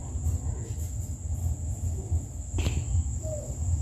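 Steady background noise: a constant high-pitched tone over a low hum, with one sharp click a little before three seconds in.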